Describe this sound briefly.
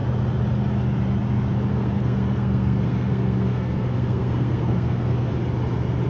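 Steady low drone of idling semi trucks.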